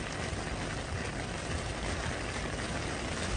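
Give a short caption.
Rain falling steadily into a muddy puddle, an even, unbroken patter of drops splashing on the water.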